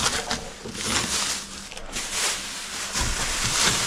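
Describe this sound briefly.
Plastic masking film and masking tape being pulled off a car's front bumper and crumpled, an irregular crinkling and rustling.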